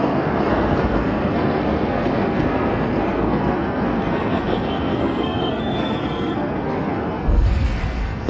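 A steady rushing roar, then late on a deep boom of a distant large explosion, followed about a second later by a sharp crack: the blast wave of the 2020 Beirut port explosion reaching the street.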